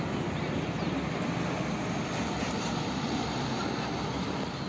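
Hino fuel tanker truck's diesel engine running with road and tyre noise as it drives slowly, a steady rumble.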